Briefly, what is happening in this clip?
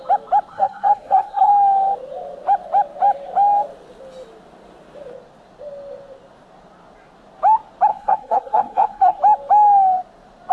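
Zebra dove (perkutut bangkok) singing: about five loud phrases of rapid staccato coos, each ending in a longer drawn-out note, with short pauses between them. Fainter, lower cooing fills the gaps between phrases.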